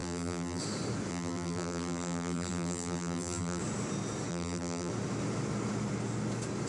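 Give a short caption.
Steady in-cabin drive noise of a Perodua Axia cruising on the highway: the low drone of its 1.0-litre three-cylinder engine under tyre and road rumble and wind noise.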